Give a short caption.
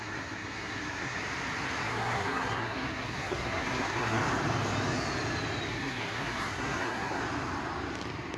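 Night street traffic: vehicles pass one after another, each a swell of tyre and engine noise.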